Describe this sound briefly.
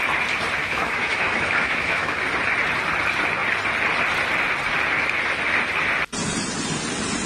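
Storm recordings joined by hard cuts. First, wind buffets the microphone with a deep rumble during a snowstorm.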